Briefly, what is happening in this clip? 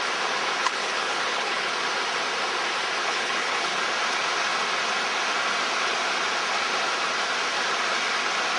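River water rushing steadily.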